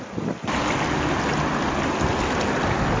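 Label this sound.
sea waves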